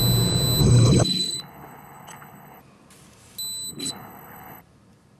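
Polaroid Cube action camera beeping as its top button is pressed: one long high beep of about two seconds, then a short beep about three and a half seconds in.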